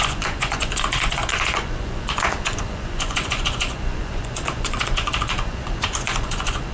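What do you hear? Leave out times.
Computer keyboard typing in quick runs of keystrokes, broken by short pauses.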